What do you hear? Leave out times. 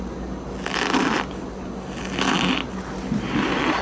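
Chunks of compressed cornstarch being bitten and crushed, in about a dozen short, irregular crunches.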